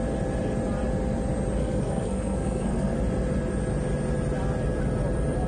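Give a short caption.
Helicopter turbine and rotor heard from inside the cabin: a loud, steady whine of several tones over a fast, even low chop.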